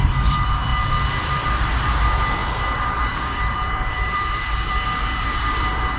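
Level-crossing warning bells ringing steadily as the barriers rise, over a low rumble.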